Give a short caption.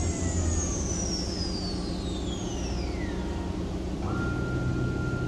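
ATC spindle of an Oryx GT5-2030Li-2.2 CNC router winding down.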